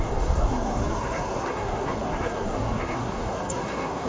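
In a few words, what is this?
goose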